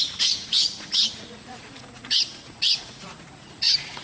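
A series of short, high-pitched animal chirps, about seven sharp calls spaced irregularly over four seconds, with a gap in the middle.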